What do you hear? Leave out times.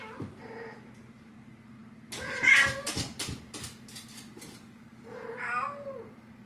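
A house cat meowing over and over at a closed bedroom door to wake its owner.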